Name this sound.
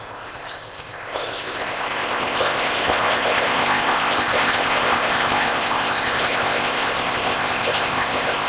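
stream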